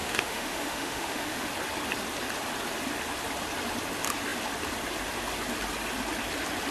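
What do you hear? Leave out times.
Fast-flowing rocky stream rushing over stones, a steady even rush of water, with a few brief sharp clicks.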